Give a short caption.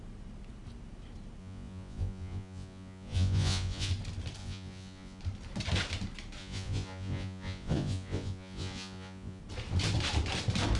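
A black Labrador puppy and a Jack Russell terrier play-fighting.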